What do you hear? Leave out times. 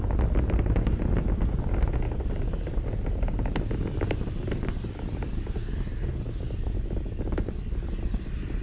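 The roar of a Falcon 9 first stage's nine Merlin 1D engines during ascent: a deep, continuous rumble shot through with sharp crackling.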